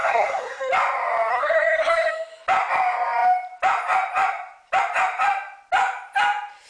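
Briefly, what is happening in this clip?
Dachshund howling over and over, each howl sliding down in pitch, broken by sharp yips.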